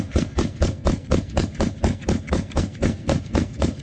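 Firearm fired in a rapid, unbroken string of evenly spaced shots, about four a second.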